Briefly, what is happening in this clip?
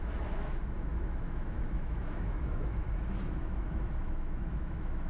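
Steady low rumble of engine and road noise from inside the cab of a moving goods truck.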